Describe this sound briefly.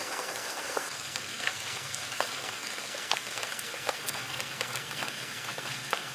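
Steady rain falling on surfaces, with scattered sharper drops landing here and there.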